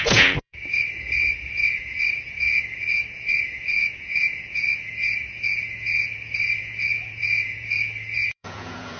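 A steady, cricket-like chirping: a high tone pulsing evenly about twice a second, over a low hum. It starts abruptly about half a second in and cuts off sharply near the end.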